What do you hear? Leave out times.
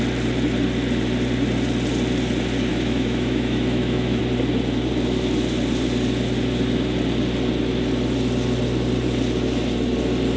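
Compact diesel tractor's engine running steadily as it drives with a front-loader bucket full of gravel.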